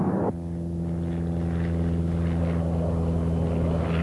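Steady, even drone of an aircraft engine. About half a second in, a dense burst of battle noise cuts off.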